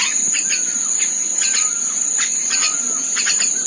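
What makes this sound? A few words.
birds and insects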